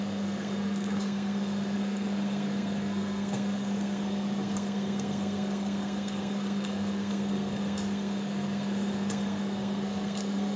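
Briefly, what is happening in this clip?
Hands-on eating of sticky chicken pieces: soft wet squishing and chewing with scattered small clicks of fingers and bones against the plate.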